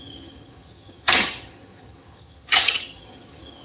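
Two short sharp knocks about a second and a half apart: a small pipe piece and a hand tool set down on paper over a concrete floor.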